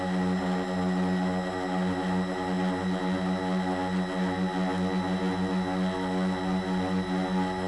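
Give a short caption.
Four Multistar 2212 920kv brushless motors spinning 10x4.5 props on a 450-size quadcopter in flight, heard through a camera mounted on the frame: a loud, steady buzzing hum that wavers slightly as the motor speeds adjust.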